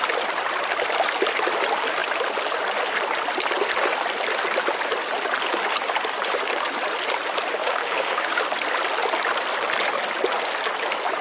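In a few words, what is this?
aquarium water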